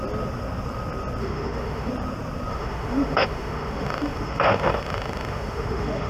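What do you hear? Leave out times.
Ultrasonic leak detector probing an evaporator coil.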